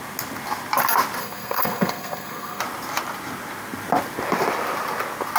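Small plastic and metal parts clicking and knocking as chandelier wiring and connectors are handled: a handful of sharp, irregular clicks, the loudest about half a second in and about three and a half seconds in.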